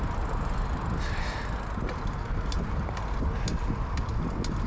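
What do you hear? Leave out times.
Bicycle rolling along a paved trail: a steady low rumble of riding noise.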